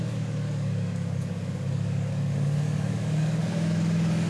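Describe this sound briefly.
Lifted off-road Jeep's engine running and revving as it crawls down a dirt trail, its pitch shifting with the throttle a couple of times and growing louder as it comes up close.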